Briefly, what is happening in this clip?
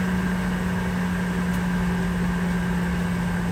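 Inside the cabin of a taxiing Boeing 717: the steady drone of its rear-mounted Rolls-Royce BR715 turbofans at low taxi power, with cabin air noise.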